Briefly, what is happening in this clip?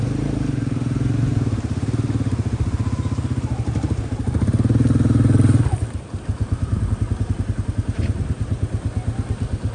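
Royal Enfield motorcycle engine running at low revs with an even, pulsing thump while the bike is eased over rocks out of a river ford.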